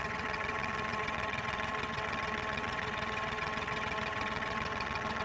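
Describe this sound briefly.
Tractor diesel engine running steadily at constant speed while driving a water pump.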